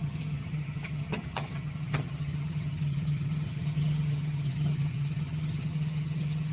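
Small battery-powered handheld fan running with a steady whirring hum, blowing air onto charcoal to get it burning. A few sharp clicks come about one to two seconds in.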